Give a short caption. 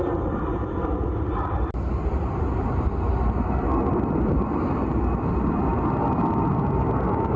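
Jet engines of departing heavy widebody cargo jets at takeoff power: a loud, steady rumble as they climb out.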